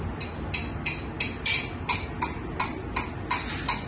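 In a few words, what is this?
gas stove igniter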